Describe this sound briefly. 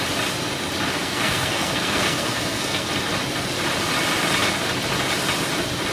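A steady low mechanical rumble with an even noisy texture, unchanging in level.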